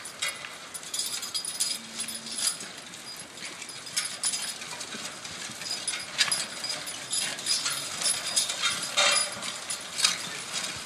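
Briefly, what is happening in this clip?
Team of two draft horses pulling a steel disc harrow through plowed soil: hooves on soft ground, harness and chains clinking, and the discs rattling and scraping through the clods. It grows louder as the team comes closer.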